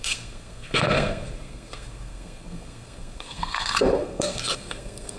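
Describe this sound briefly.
A metal spoon clinking and scraping as thick churro dough is spooned from a bowl into a piping bag.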